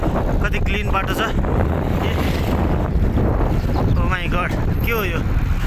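Wind buffeting the microphone of a camera on a moving bicycle, a loud, steady low rumble, with brief bits of a voice about half a second in and again near the end.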